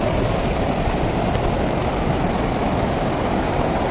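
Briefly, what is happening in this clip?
Shallow Kaveri river rapids rushing over rocks.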